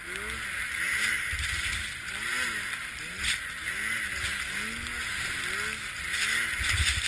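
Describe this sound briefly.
Arctic Cat M8 snowmobile's two-stroke engine running through deep powder, its pitch rising and falling over and over with the throttle, over a steady rush of wind and snow. A few sharp knocks come through.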